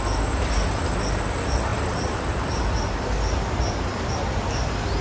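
An insect chirping in short, evenly spaced high pulses, about two a second, over a steady background hiss and low rumble.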